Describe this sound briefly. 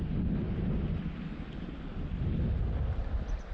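Wind buffeting the camera microphone in gusts.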